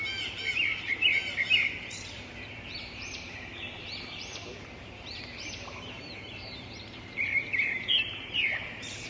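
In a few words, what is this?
bird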